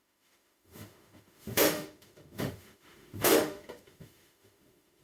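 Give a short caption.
Latex party balloons bursting under a stockinged foot.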